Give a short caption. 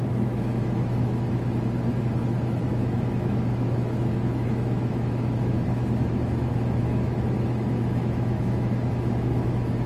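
Steady low mechanical hum with a constant wash of noise, unchanging throughout.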